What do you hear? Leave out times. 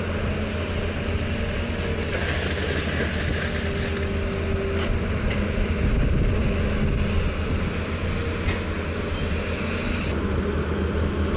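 Volvo EC210B long-reach excavator's diesel engine running steadily while it works.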